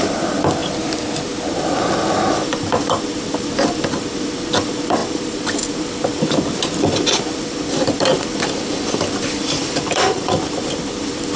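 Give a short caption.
Soldering iron tip and solder wire working on a circuit board's solder side: faint scratching and small scattered clicks.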